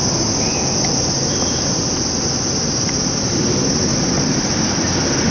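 Steady high-pitched insect chorus of evening crickets, with a low steady rumble of outdoor background noise underneath.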